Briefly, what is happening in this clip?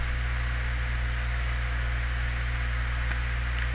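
Steady low electrical hum and hiss of a computer and microphone background.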